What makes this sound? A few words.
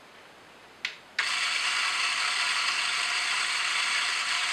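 coffee grinder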